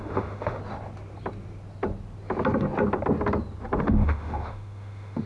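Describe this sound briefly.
Wood chisel pushed by hand, paring and scraping out a notch in a wooden stringer: a steady run of short scrapes and small clicks as shavings come away.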